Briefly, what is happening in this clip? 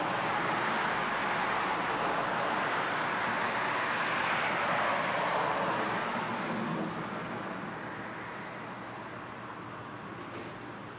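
Cars passing on a road.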